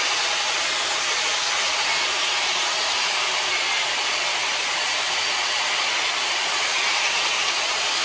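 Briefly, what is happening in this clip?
Angle grinder fitted with a wire cup brush running against a hot H13 steel tool clamped in a vise.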